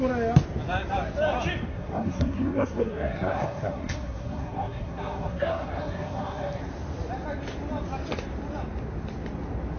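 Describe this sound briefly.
Players shouting to each other on an artificial-turf football pitch, with a few sharp thuds of the ball being kicked, over a low steady rumble.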